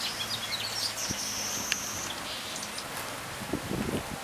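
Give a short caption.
Birds chirping, with short high calls and a few held high notes, over a steady low hum.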